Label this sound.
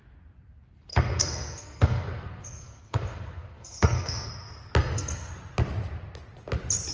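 basketball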